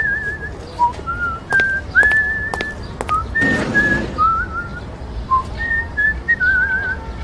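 A person whistling a tune in short, wavering phrases, with a few light clicks and a brief rustle about four seconds in.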